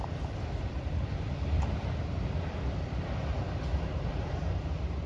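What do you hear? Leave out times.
Empty autorack cars of a freight train rolling past, a steady low rumble of wheels on rail.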